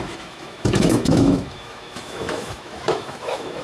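Empty cardboard shipping box being handled and moved aside: a bump, then a louder burst of cardboard thuds and rustling about a second in, with a single sharp knock later as the printer's base is picked up.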